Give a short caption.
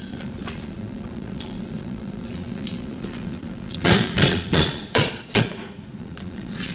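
Steel control arm and its flex end clanking and knocking against a steel frame bracket as it is worked into place by hand. There are a few light clicks early.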